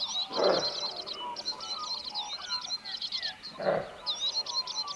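Two short, loud, low grunts from kangaroos, about half a second in and again near four seconds, over continuous high chirping of small birds.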